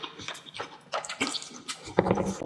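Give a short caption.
Close-miked eating: a person chewing and smacking on braised meat and rice, many quick wet smacks and clicks of lips and mouth.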